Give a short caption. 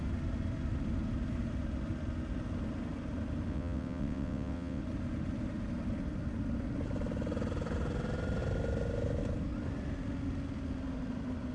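Honda Transalp 700's V-twin engine running under way through a series of bends, its pitch rising and falling with the throttle.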